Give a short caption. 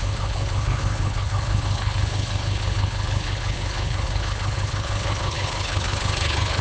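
Citroën CX GTi Turbo 2's turbocharged 2.5-litre four-cylinder petrol engine idling steadily with its bonnet open.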